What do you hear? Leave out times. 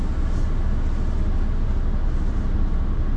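Car cabin noise while driving through town: a steady low engine and road rumble, with a few brief clicks and knocks.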